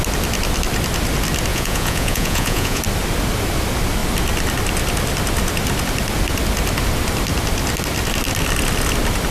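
Scattered light clicks and ticks, irregular, a few at a time with a short flurry near the end, over a steady hiss.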